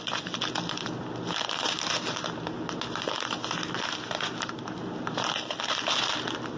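Small clear plastic zip bags of diamond painting drills crinkling as they are handled and shuffled in the hands, in irregular crackly bursts.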